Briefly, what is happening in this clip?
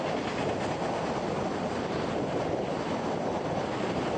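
Long freight train of double-stack container cars and autorack cars rolling past: a steady rumble of steel wheels on rail with the clickety-clack of the cars going over rail joints.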